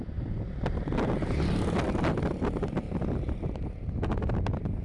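Wind buffeting the microphone, with a few sharp knocks, over the low rumble of an ONCF passenger train rolling into the station.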